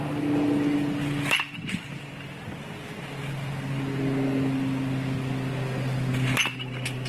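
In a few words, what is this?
baseball bat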